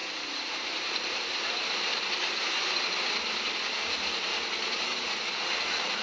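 Steady engine noise from large trucks standing and running, a dense even rush that grows slightly louder.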